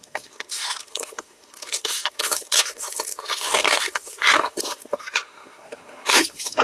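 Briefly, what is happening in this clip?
Shrink-wrap plastic film being slit with a knife and pulled off a cardboard phone box, with the lid lifted off: irregular crackles, scrapes and clicks.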